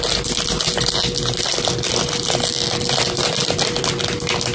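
Plastic snack packet crinkling in many quick, irregular crackles as it is handled and opened.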